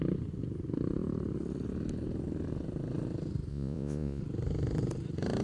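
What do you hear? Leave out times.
450cc four-stroke off-road engine revving and easing off, rising and falling in pitch.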